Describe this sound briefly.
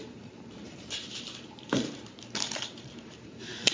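Ragdoll kittens scampering, wrestling and pouncing on a carpet close to the microphone: irregular scuffles, rustles and soft thumps of paws and bodies, some in quick clusters.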